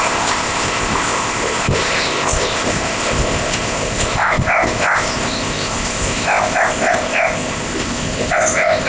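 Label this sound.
dog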